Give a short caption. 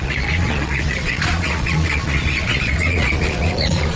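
Backyard poultry, chickens and Muscovy ducks, calling from their pens.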